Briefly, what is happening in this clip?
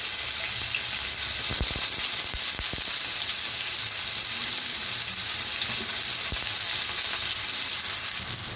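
Chopped onions frying in hot oil in a nonstick pan.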